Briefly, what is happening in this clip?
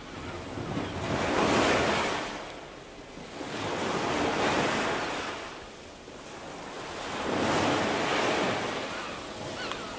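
Surf breaking on a sandy beach.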